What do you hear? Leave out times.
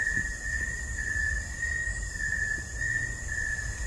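Night insects trilling in one steady high pitch, with the low rumble and faint knocks of someone handling the camera and walking.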